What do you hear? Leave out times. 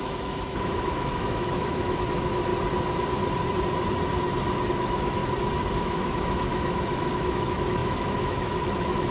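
Vertical knee mill's spindle running steadily with a constant hum and two steady tones while it spins an edge finder in its drill chuck.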